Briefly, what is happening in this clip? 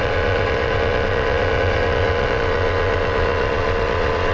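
A motor running steadily, a constant hum over a fast, even pulse.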